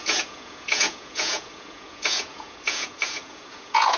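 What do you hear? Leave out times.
Aerosol grill spray (cooking-oil spray) squirted in about a dozen short hissing bursts onto the still-hot grill grate.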